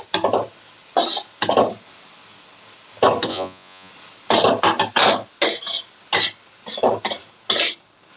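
Spatula scraping and tossing shredded cabbage in a wok as it is stir-fried. It comes in short, sharp strokes at an irregular pace, a quick run of them in the middle.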